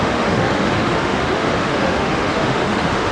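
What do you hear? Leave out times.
The East Lyn, a rocky river, flowing steadily over and around boulders: an even, unbroken rush of water.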